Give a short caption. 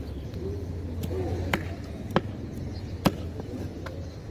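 Heavy broad-bladed knife chopping a snakehead (sola) fish on a wooden stump block: sharp, irregular chops, about ten in all.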